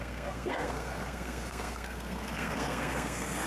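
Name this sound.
wind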